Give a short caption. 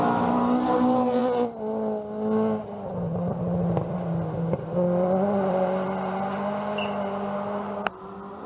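Rally cars at full throttle on a gravel stage, among them a Honda Civic hatchback, engines revving hard with the pitch climbing and dropping through gear changes as they pass.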